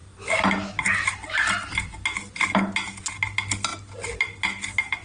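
Block of cheese grated on a small metal hand grater: an irregular run of short rasping scrapes and sharp clicks.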